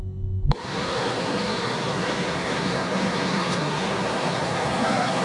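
A brief loud burst between two clicks in the first second, then a steady hum with faint constant tones: an electric pump running unloaded off a 750-watt power inverter, drawing about 284 watts from the battery bank.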